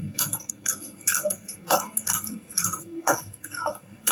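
Steel spoon clinking against a glass bowl while beating a raw egg mixture, in quick irregular ticks about three a second.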